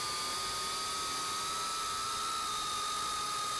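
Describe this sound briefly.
FPV quadcopter's electric motors and propellers whining at a steady high pitch that wavers slightly with the throttle, heard close up from the craft's onboard camera.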